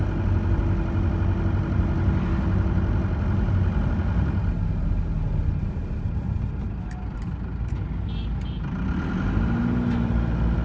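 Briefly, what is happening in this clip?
Engine and road noise of a vehicle heard from inside as it drives.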